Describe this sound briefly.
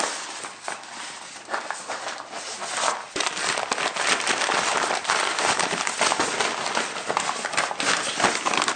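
A puppy opening a gift package.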